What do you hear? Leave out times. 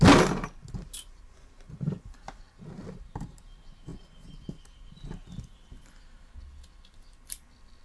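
Screwdriver and loose metal bits clicking, rattling and knocking against a plastic antenna casing as it is worked on by hand.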